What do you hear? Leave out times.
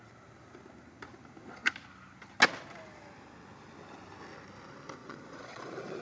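Skateboard on concrete: wheels rolling with a steady rumble, cut by sharp wooden clacks of the board popping and landing jumps.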